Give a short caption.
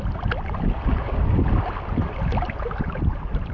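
Choppy water splashing and lapping against an inflatable packraft as it is paddled across a loch, with irregular slaps of water and wind rumbling on the microphone.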